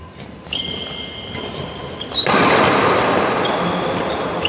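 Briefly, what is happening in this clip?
Badminton rally on an indoor court: rackets striking the shuttlecock with sharp cracks and sports shoes squeaking on the court floor in short high squeals.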